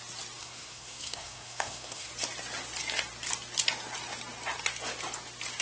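Dog chewing and crunching frozen raw chicken: irregular sharp cracks and clicks as its teeth work at the frozen meat.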